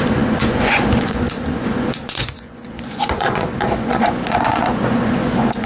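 Small clicks, taps and scrapes as a freshly printed ABS cup and its support base are pried off the Dimension 3D printer's plastic modeling tray, with a sharp click about two seconds in and a run of ticking and scraping near the end.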